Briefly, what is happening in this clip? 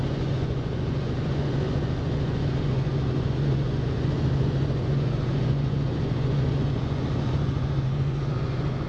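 Robinson R44 II helicopter in flight, heard from inside the cabin: a steady drone of engine and rotors with a strong, constant low hum.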